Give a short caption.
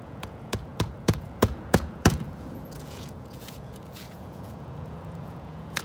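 Hand hammer driving roofing nails through an asphalt ridge-cap shingle.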